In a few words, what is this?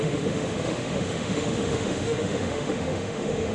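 train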